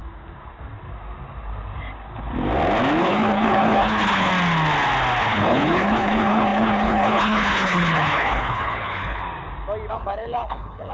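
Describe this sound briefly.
Volkswagen DOHC 16-valve four-cylinder engine idling with a low rumble.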